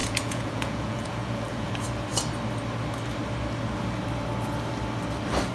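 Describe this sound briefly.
German Shepherd puppy eating dry kibble from a stainless steel bowl.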